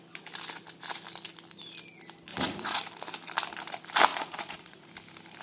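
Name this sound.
card pack wrapper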